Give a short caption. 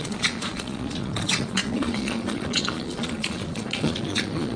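Close-up eating sounds: crunching bites and chewing of crispy lechon kawali (fried pork belly with crackling skin), with scattered sharp clicks of cutlery and plates.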